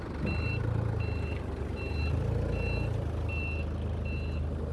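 Truck reversing alarm beeping: a high beep about every three-quarters of a second, starting about half a second in, over the truck's diesel engine running.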